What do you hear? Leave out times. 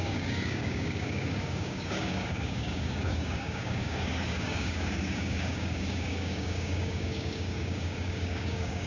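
Street traffic.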